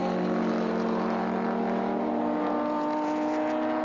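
BMW race cars' engines running at steady revs, a level engine drone that hardly changes pitch.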